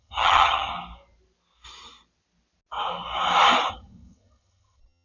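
A man breathing hard through barbell hip-thrust reps: two loud, heavy exhales about two and a half seconds apart, with a faint breath between them.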